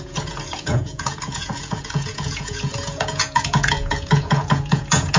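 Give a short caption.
Wire whisk beating eggs and sugar in a stainless steel saucepan.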